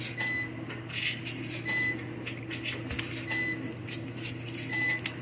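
A deck of tarot cards being shuffled and handled by hand, in quick irregular papery strokes. A short high tone recurs about every second and a half, over a steady low hum.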